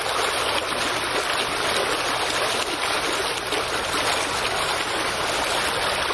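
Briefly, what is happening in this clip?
Steady rushing noise of wind and lapping water at the water's edge, unchanging throughout.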